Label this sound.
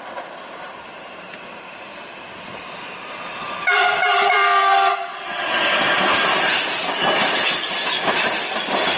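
train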